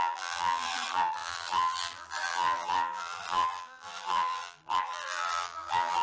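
Small puppy yapping repeatedly, about two sharp, high yaps a second, while it paws at a parrot's cage.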